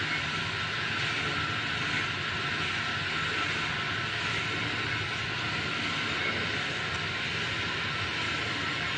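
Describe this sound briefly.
A steady, even hiss that holds unchanged throughout.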